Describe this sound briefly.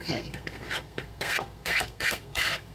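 Metal spoon stirring and scraping around a bowl, mixing instant mashed potato flakes with cold water into a stiff mash. The strokes are rough and uneven, and at times come quick and close together.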